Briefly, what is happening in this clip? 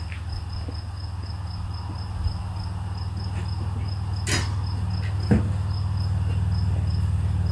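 An insect chirping in a fast, even, high-pitched pulse over a low engine hum that slowly grows louder.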